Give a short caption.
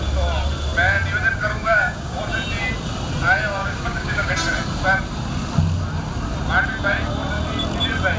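Crowd voices.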